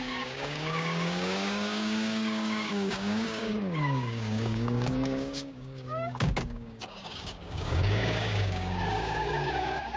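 Car engine revving hard, its pitch climbing and dropping as the car is driven fast. About four and a half seconds in there is a brief rising tyre squeal, followed by a sharp knock, and then the engine picks up again.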